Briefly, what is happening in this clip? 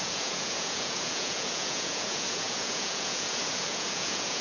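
A steady, even hiss like rushing air, unchanging throughout.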